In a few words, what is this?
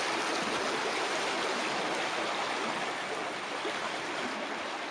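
sea water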